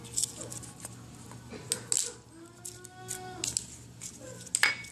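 A plastic spoon tapping and clinking against a small glass of water as crepe paper is stirred in, in scattered light clicks. A young child cries in the background, one drawn-out wail lasting under a second about two and a half seconds in.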